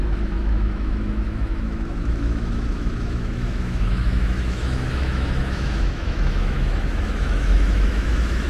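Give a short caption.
Street traffic noise.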